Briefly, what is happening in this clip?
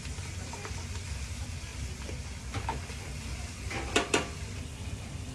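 Sliced onion, carrot, celery and leek tops sizzling as they are sautéed in a stainless steel saucepan for a vegetable court-bouillon.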